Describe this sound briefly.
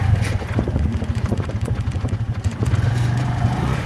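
Wind buffeting the microphone in an uneven low rumble, with the crunch and scuff of footsteps on a dry, leaf-strewn dirt trail.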